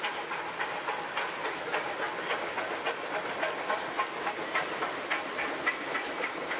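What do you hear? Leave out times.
Passenger cars of a steam-hauled train rolling past, their wheels clicking rhythmically over rail joints.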